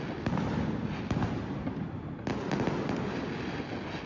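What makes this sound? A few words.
fireworks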